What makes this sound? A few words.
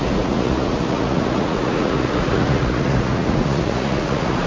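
ocean waves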